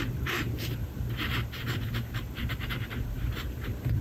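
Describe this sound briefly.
Glass dip pen scratching on paper in many short strokes as letters and test squiggles are written.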